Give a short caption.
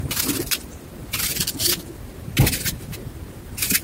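Small knife slicing through a fresh, crisp apple held in the hand.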